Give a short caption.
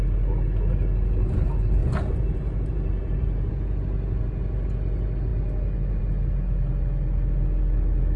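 Steady low rumble of a truck's engine and tyres, heard from inside the cab while driving.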